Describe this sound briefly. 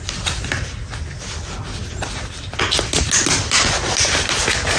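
Plastic and rubber parts of an OtterBox phone case being handled and fitted together.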